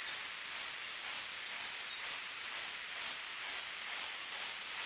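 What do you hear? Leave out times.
A steady, high-pitched insect chorus with a fast, even pulse.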